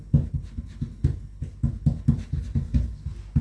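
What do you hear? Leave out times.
Hands pressing and patting a round of dough flat on a countertop.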